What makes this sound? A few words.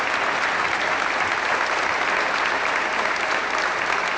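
applause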